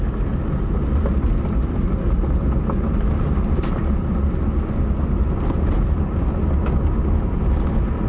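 Car driving over a rough, unpaved roadbed: a steady low rumble of engine and tyre noise with a few faint clicks. Heard from inside the moving car.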